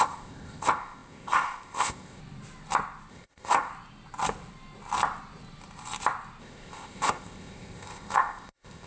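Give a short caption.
Kitchen knife chopping tomato and red onion on a wooden cutting board.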